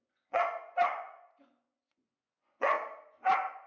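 Puppy barking: four short, loud barks in two pairs, the second pair near the end.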